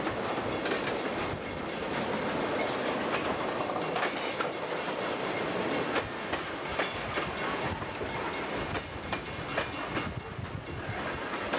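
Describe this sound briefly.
Freight cars rolling past close to the track: steel wheels clattering on the rails, with frequent sharp clicks from the wheels over the joints.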